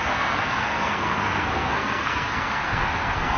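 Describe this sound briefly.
Airbus A380 on final approach, its four jet engines giving a steady roar as it comes toward the listener.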